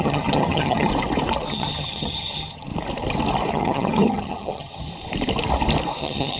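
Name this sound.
water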